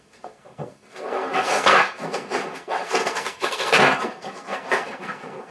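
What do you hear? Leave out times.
Clear plastic blister packaging of a Funko Pop figure being handled and pulled open, crinkling and crackling.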